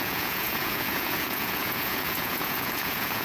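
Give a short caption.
Heavy rain falling steadily, an even hiss with no thunder claps.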